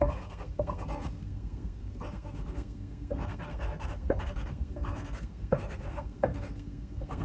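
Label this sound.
pencil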